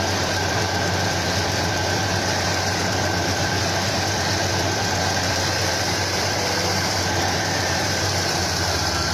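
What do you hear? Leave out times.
Tractor engine running steadily under load while the tractor is bogged down in deep paddy-field mud.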